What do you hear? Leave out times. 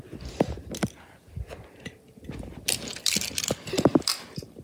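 Handling noise on a phone's microphone as the phone is carried and moved about: scattered rubs, clicks and knocks.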